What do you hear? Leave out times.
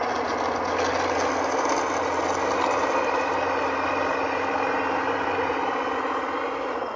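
1/14 scale Kabolite K988 RC wheel loader running steadily.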